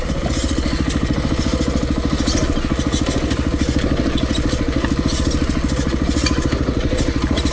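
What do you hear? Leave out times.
Single-cylinder four-stroke engine of a KTM 690 Enduro dirt bike running steadily under way on a dirt trail, heard from a camera mounted on the bike.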